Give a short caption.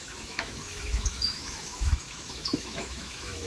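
Cattle in a corral.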